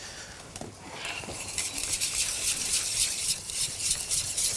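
Wire whisk beating thickening semolina polenta in a stainless steel saucepan: faint, quick scraping strokes that begin about a second in.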